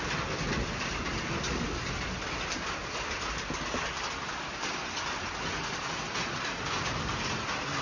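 Steady rain falling: an even hiss with faint scattered drip ticks.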